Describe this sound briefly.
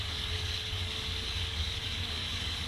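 Car driven at track speed, heard from a camera on its hood: a steady rush of wind with a low rumble and buffeting. The engine lies faintly underneath, its note rising briefly a few times.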